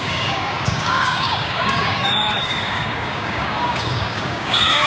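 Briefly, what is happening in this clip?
Din of an indoor volleyball tournament hall with many games going on: balls being struck, with a sharp hit now and then, and players and spectators talking and calling out.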